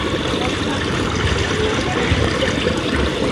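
Steady low rush of swimming-pool water trickling and lapping.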